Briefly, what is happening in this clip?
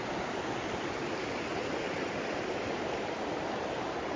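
Fast-flowing Niagara River rushing and breaking over a rocky shore.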